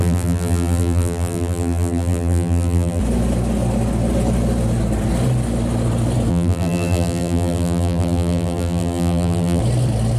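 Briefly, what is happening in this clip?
Engines and exhausts of classic Chevrolet muscle cars running at low speed. A first-generation Camaro drives slowly past.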